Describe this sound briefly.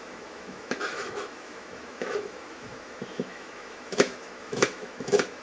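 Knife chopping an onion on a plastic cutting board.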